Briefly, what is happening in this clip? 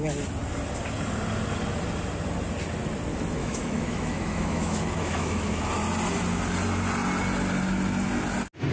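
Street traffic.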